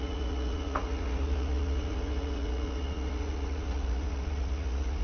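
A heavy wrecker's diesel engine runs steadily with a constant hum, while its hydraulics raise the boom under load. A short squeak sounds about a second in.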